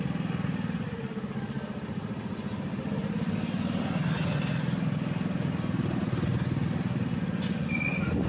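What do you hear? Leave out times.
Steady low drone of riding along a road, heard on a mic that moves with the rider.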